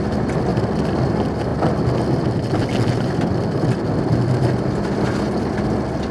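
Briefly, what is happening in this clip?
In-cabin sound of a Mitsubishi Lancer Evolution VI rally car at speed on a gravel stage: its turbocharged four-cylinder engine running hard over the noise of tyres on gravel.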